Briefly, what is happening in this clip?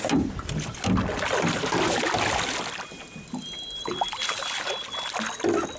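A hooked smallmouth bass splashing and thrashing at the surface beside the boat as it is brought to the landing net, with the net dipping into the water.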